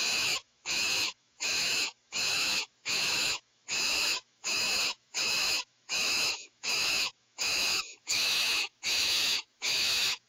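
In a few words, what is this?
barn owl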